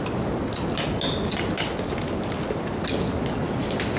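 Thin plastic water bottle crackling and clicking in the hand as it is drunk from and handled: a scattered string of sharp crinkles, loudest just over a second in.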